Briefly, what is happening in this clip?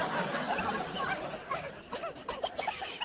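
People laughing and snickering, with bits of chatter mixed in, and a short louder burst of laughter just before it cuts off.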